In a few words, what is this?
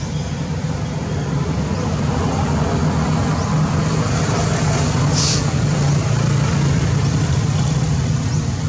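engine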